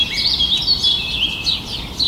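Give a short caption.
A chorus of many small birds chirping continuously, a dense run of short, high chirps.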